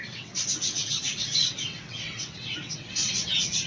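A flock of caged finches chirping together: a dense chatter of many short, high, overlapping calls, with a brief dip just after the start.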